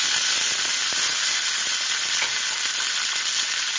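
Water poured into a hot frying pan of oil, sizzling and crackling steadily as it hits the oil.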